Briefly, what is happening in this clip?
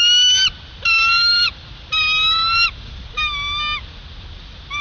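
Bald eagles calling: a few short, high chirping calls.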